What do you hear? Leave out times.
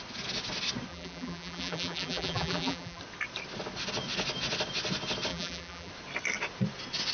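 Cloth rag faintly rubbing and wiping over a lathe countershaft's metal stepped pulleys and shaft, in irregular scrubbing strokes, with an occasional light knock of the parts being handled.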